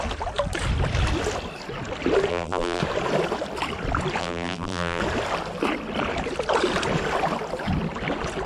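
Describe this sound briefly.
Kayak paddling on calm water: paddle blades dipping, splashing and dripping in irregular swells.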